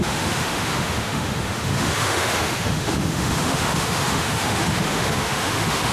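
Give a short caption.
Sea waves breaking and washing over a rocky shore, with wind buffeting the microphone.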